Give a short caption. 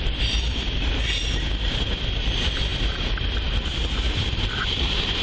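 Freight train passing close by.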